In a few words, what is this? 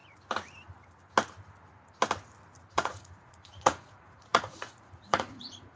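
knife chopping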